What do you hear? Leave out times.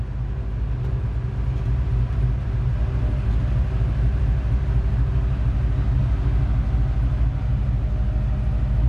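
A vehicle engine rumbling low and steady, its level stepping up and down now and then.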